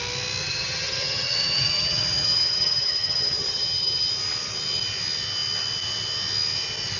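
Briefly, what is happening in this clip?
WLToys V931 AS350 electric RC helicopter spooling up.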